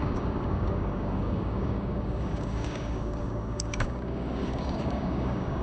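Steady low rumble of road traffic crossing the bridge overhead, with a single sharp click about three and a half seconds in.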